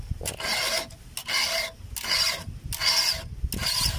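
Round chainsaw file rasping through the cutters of a chainsaw chain during hand sharpening: about five even strokes, each about half a second long with a short gap between.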